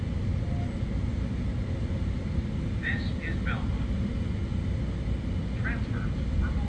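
Steady low rumble of a Chicago 'L' rapid-transit train at the station, with short bursts of voice or announcement over it about three seconds in and again near the end.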